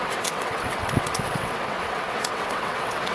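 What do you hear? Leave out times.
Light metallic clicks and scrapes of a thin lock pick and tension wrench working the pin stack of a small pin-tumbler rim cylinder, over a steady fan hum.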